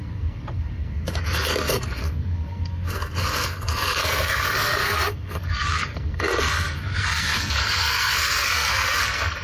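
Gritty scraping and rustling of loose material worked by a radio-controlled model construction vehicle, coming in uneven stretches from about a second in, over a steady low hum.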